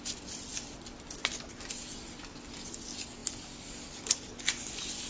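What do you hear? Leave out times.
Irregular plastic clicks, taps and scraping as a rolled 35 mm filmstrip is handled and pushed into the film slot of a filmstrip viewer, with a faint steady hum underneath.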